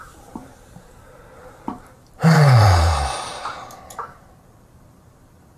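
A man's loud, exasperated sigh about two and a half seconds in, voiced and falling in pitch over about a second before trailing away: frustration at having just blundered into a lost position.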